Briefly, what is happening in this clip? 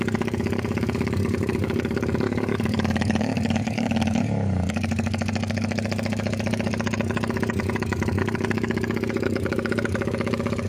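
Old Honda motorcycle with a loud aftermarket exhaust running at steady revs, an even, deep exhaust note of the kind likened to a helicopter.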